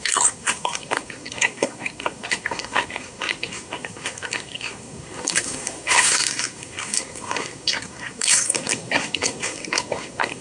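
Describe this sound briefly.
Close-miked biting and chewing of a cream-topped croffle (croissant-dough waffle): irregular crisp crackles of the flaky crust, with softer chewing between bites.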